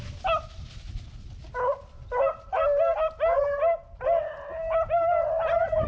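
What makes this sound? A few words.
beagle pack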